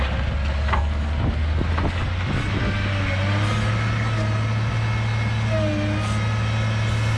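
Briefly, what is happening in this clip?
Volvo L70F wheel loader's diesel engine working under load as the machine pushes into a pile of rock and soil, with a whine above the engine note. The revs climb, hold high.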